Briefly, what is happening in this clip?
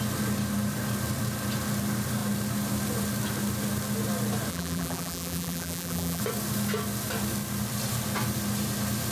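Beef patties, shrimp and cheese sizzling on a flat-top griddle.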